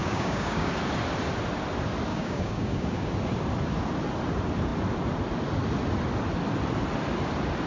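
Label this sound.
ocean surf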